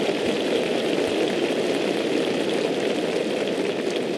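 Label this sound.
applause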